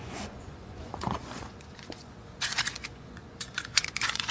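A bag rustles as a hand rummages in it, then a handgun is handled, giving two quick clusters of sharp clicks.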